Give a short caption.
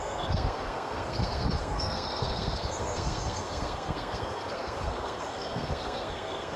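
Steady wind noise with irregular low gusts buffeting the microphone, while small birds call over and over in short, high-pitched trills.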